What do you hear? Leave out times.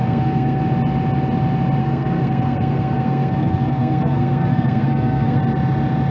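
Jet airliner cabin noise during climb-out.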